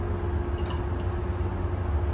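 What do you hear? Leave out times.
Steady drone of ship's engine-room machinery: a deep rumble under a constant hum.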